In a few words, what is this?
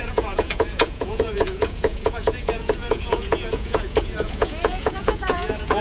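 food chopping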